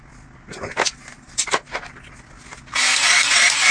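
A few light clicks and knocks, then a cordless drill runs for about a second near the end with a steady high whine.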